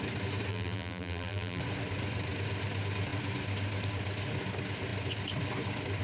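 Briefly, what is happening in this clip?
A steady low machine hum.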